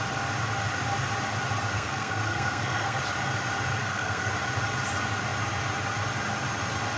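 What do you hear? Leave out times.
Steady roar and low hum of a glassblowing studio's molten-glass furnace and ventilation running.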